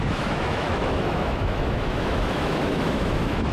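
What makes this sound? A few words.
ocean waves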